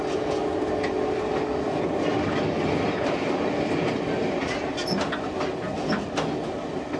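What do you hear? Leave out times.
Passenger train rolling along the track: steady running noise of wheels on rails.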